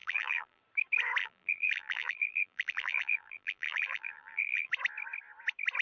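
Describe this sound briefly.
Quail calling over and over in quick, sharp repeated notes: a quail call played as a lure for hunting.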